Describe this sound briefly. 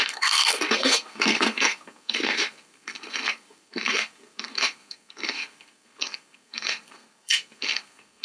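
A person biting into and chewing puffed pork crackling.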